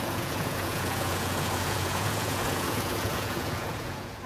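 Steady splashing of water from a fountain spout pouring into a swimming pool. It fades away near the end.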